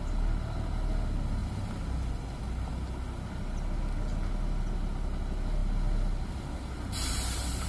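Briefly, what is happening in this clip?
Large coach bus's diesel engine running low and steady as the bus manoeuvres.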